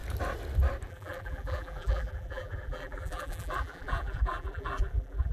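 A small dog panting quickly and evenly, about four breaths a second, stopping about four and a half seconds in.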